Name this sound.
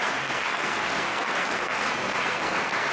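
audience applause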